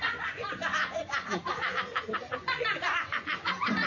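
Boys laughing hard, a quick run of breathy laughs with no words.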